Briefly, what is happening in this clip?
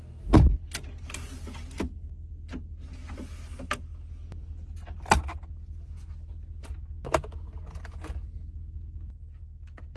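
Inside the cabin of a Mercedes-Maybach GLS 600 with the twin-turbo V8 started: a steady low hum runs throughout. Over it come stretches of electric motors whirring from the power window and seat adjustment, and a string of sharp clicks and taps from buttons and switches being pressed.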